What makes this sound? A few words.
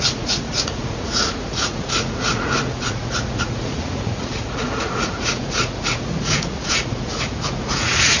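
razor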